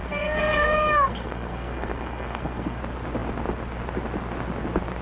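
A domestic cat meows once, a single drawn-out meow about a second long near the start.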